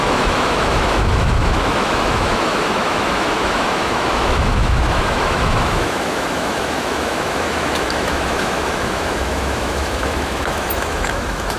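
Steady rushing of lake surf and wind, with wind buffeting the microphone twice in the first half. A few sharp clicks near the end.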